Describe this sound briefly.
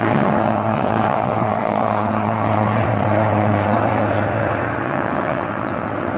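Pilatus PC-12 single-engine turboprop taking off at full power.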